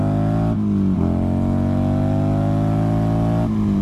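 A Buell XB9R Firebolt's air-cooled V-twin pulling under acceleration at riding speed, its note climbing steadily. The pitch falls back about a second in, as at a gear change, then rises again, and drops once more near the end.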